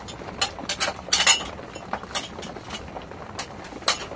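Metal bowls and dishes clinking and knocking against each other in a plastic washbasin as they are handled, a string of sharp irregular clinks with the loudest about one and a half seconds in.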